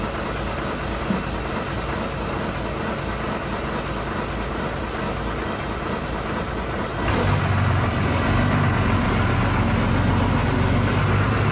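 Vehicle engine idling with a steady hum; about two-thirds of the way through a louder, lower engine drone comes in and holds.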